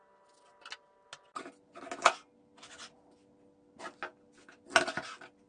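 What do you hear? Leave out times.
Kitchen knife cutting and scraping a whole coho salmon on a wooden cutting board while the fins and tail are trimmed off: irregular sharp knocks of the blade on the board with short scrapes between, over a faint steady hum.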